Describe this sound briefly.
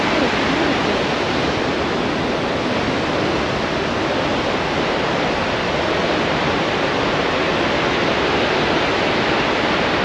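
The Androscoggin River's Great Falls in high flow.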